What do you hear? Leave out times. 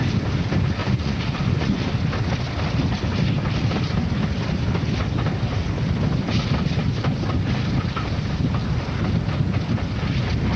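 Passenger train running on the rails, heard from an open carriage window as a steady rumble with wind buffeting the microphone.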